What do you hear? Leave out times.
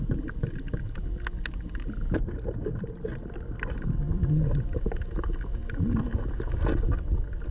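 Underwater ambience recorded beneath the sea surface: a low, muffled rumble of moving water with scattered sharp clicks and knocks.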